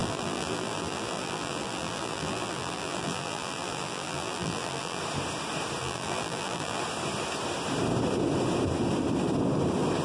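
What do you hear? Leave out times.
Rain pelting a camper's roof and windows in a thunderstorm, a steady hiss with thunder rumbling.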